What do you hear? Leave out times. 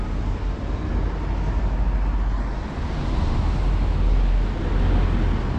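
City road traffic on a wet street: cars and double-decker buses running, with a steady low rumble.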